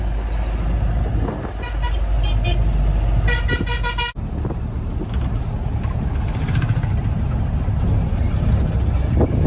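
Engine rumble and road noise inside a moving passenger van. A vehicle horn toots a few short times about one and a half seconds in, then sounds one longer honk that cuts off suddenly just before halfway.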